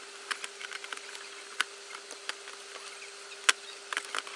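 Light clicks and scratches of hands handling an opened LED TV's circuit boards, plastic parts and cable connectors, with one sharper click about three and a half seconds in, over a faint steady hum.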